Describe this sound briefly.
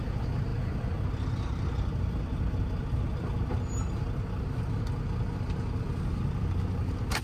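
Volvo 780 semi truck's diesel engine running steadily, heard from inside the cab as the truck rolls slowly.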